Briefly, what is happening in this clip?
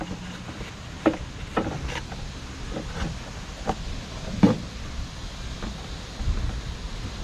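Irregular metallic clicks and knocks of pliers and a bolt being worked loose on a lawn mower engine, over a low rumble.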